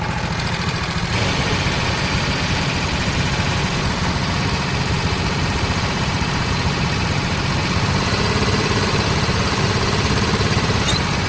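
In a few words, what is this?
go-kart engine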